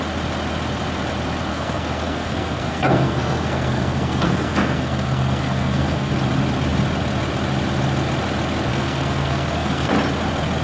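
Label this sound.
diesel truck engine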